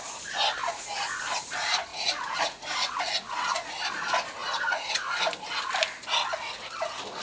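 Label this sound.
muscovy duck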